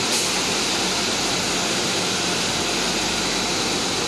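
A running plastic hollow corrugated sheet extrusion line: a steady mechanical drone of motors and fans, with a low hum and a thin, constant high whine.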